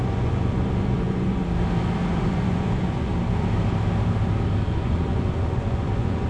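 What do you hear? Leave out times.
Motorcycle engine running at steady, fairly low revs after a short rise in pitch.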